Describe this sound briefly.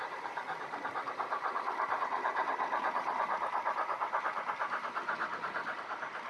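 Model passenger train running past on the layout track.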